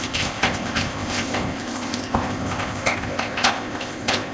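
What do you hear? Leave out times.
Tracked excavator's diesel engine running steadily under load as its arm tears into a building.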